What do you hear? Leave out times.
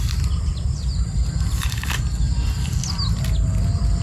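Rural outdoor ambience with a steady low rumble and a steady high insect drone.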